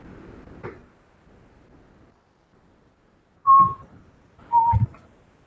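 A mostly quiet room with two short, steady-pitched notes about a second apart in the middle, the second a little lower: a person humming.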